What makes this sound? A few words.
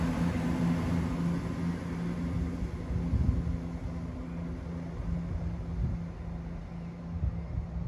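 vehicle engine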